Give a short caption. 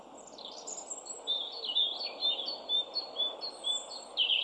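Small songbirds singing throughout, in rapid chirps and twittering phrases, over a steady low background hum.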